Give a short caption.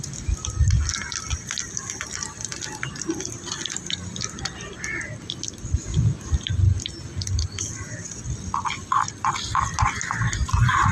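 Light clicking and crackling from miniature clay-pot cooking over a small wood fire: a tiny spoon tapping and scraping the clay pots, with a few dull bumps of the pots being handled. Birds chirp in short bursts now and then.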